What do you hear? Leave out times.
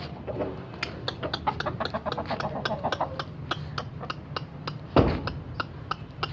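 Chickens clucking in quick runs of short clucks.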